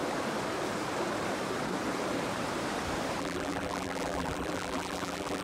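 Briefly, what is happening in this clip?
Steady rush of a shallow stream running over rocks.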